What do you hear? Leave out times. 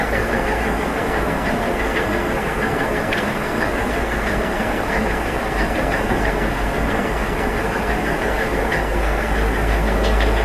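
Scattered light clicks of computer keyboard keys being typed, over a steady low hum and hiss.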